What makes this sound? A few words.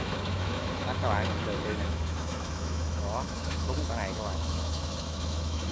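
combine harvester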